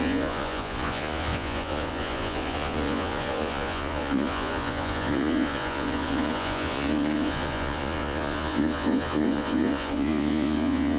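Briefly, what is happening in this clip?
Two-stroke enduro motorcycle engine, a Husqvarna TE300i, running with a note that rises, dips and breaks up as the throttle is worked.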